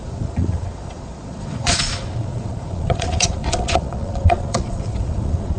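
A .177 CO2 pellet rifle firing once: a sharp pop with a short trailing hiss about two seconds in. About a second later comes a quick run of six sharp metallic clicks over a second and a half.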